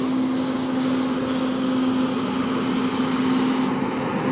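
Indian Railways passenger train pulled by a WAP-7 electric locomotive pulling into a station platform, its coaches rolling past with a steady hum under the running noise.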